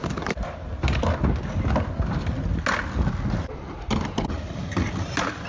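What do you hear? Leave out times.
Skateboard wheels rolling over concrete with a steady rumble. Many sharp clacks and knocks come at irregular intervals as the board hits the ground and ramp.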